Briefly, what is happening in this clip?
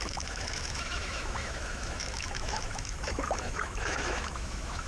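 Water lapping and trickling against a plastic sit-on-top kayak's hull, with scattered faint clicks, over a steady low rumble.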